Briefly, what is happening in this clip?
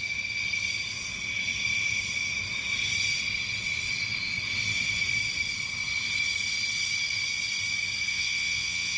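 Dassault Rafale fighter's twin M88 turbofan engines running at taxi power: a steady high-pitched turbine whine over a low rumble.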